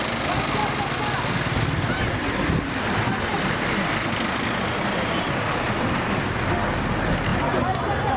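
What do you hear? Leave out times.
Street traffic from a convoy of police pickup trucks and other vehicles driving along a town road.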